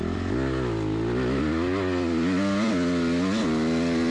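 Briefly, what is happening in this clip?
2007 Honda CRF250R's four-stroke single-cylinder engine being ridden hard. Its pitch climbs and falls again and again as the throttle is opened and rolled off.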